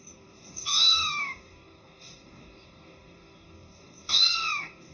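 A young kitten meowing twice, three seconds apart: two high, thin mews that each rise and then fall in pitch.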